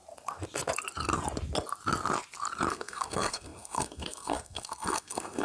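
Close-miked ASMR eating: biting into a spoonful of food and chewing, with a dense run of quick, sharp mouth clicks and smacks.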